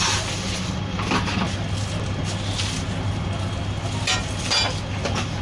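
A few sharp knocks of a cleaver and utensils against a cutting board and steel trays, the two loudest close together about two-thirds of the way in, over a steady low hum.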